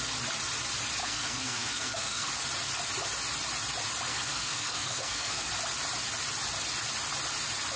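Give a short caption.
Shower running: a steady, unbroken spray of water falling.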